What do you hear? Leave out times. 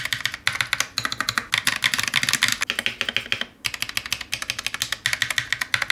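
Akko CS Rose Red linear mechanical keyboard switches being typed on rapidly in a hot-swap keyboard.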